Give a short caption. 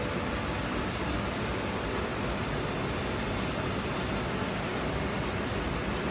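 Plastic film pelletizing line running under load, with printed PE bags fed on a conveyor into the compactor and extruder: a loud, steady, even machine noise with a faint hum.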